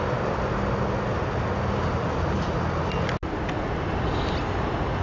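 Steady roar of airliner jet engines heard at a distance across the airfield, cut off for an instant about halfway through.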